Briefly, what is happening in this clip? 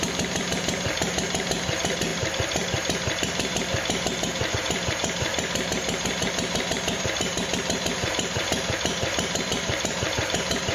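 A 1945 reverse-rotation Lister D single-cylinder petrol stationary engine running steadily, with a fast, even beat of firing strokes.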